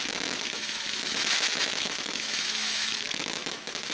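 Aerial fireworks going off: rapid crackling pops and bangs over a continuous fizz, heaviest at the start and again about three and a half seconds in.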